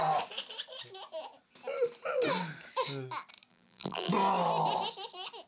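Baby laughing in three bouts of giggles and belly laughs.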